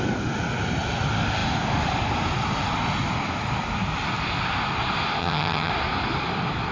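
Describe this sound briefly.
Boeing 747-8 freighter landing, the jet noise of its four GEnx turbofans.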